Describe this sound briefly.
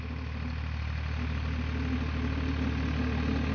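Ford 2810 tractor engine running steadily as the tractor drives forward pushing snow with a front plow blade, a low engine hum under a rushing noise.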